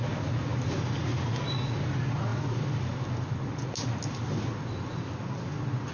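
Green cardamom pods being split open between the fingers: a few faint, thin clicks and crackles, the sharpest about four seconds in, over a steady low hum.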